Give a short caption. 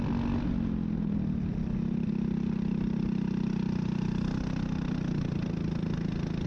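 Briggs & Stratton LO206 single-cylinder four-stroke kart engine at speed, heard close up from the kart.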